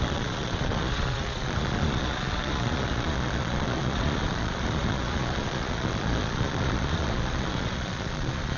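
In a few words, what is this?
drone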